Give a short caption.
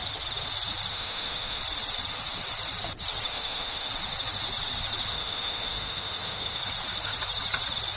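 Ready-made tom yum soup poured from a pouch into a camping cooker pot.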